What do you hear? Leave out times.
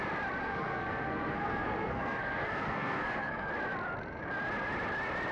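Sky Surfer RC glider's electric motor and propeller whining in flight, heard from a camera on the airframe, with a rush of air noise.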